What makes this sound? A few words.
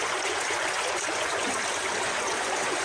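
stream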